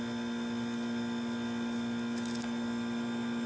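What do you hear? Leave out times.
Steady machine hum with a few small clicks.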